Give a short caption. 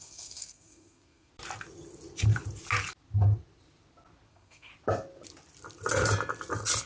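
Kitchen food-prep handling sounds: a few separate knocks and clatters.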